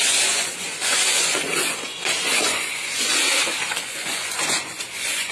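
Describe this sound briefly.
Cardboard parcel being torn open and handled: rustling and scraping of cardboard and plastic wrap, with scattered sharp knocks and clatter.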